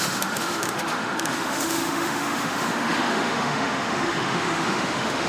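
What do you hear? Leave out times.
Steady outdoor background noise.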